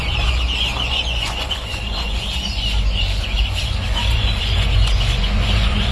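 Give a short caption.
A flock of ducklings peeping constantly, many short high calls overlapping into a continuous chorus, over a low rumble.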